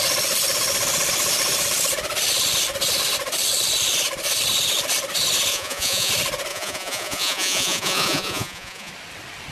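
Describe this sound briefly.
A steel lathe tool cutting into a large spinning log: a rough, continuous scraping of metal on wood, broken by many brief gaps as the tool lifts off.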